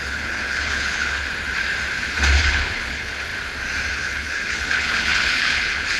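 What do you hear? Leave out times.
Ice hockey skates scraping and carving the rink ice.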